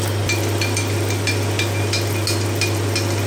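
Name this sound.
simmering milk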